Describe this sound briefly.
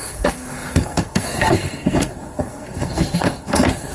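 Hard plastic scooter body panel clicking and creaking as a hand presses and flexes it against the frame: a string of irregular sharp clicks.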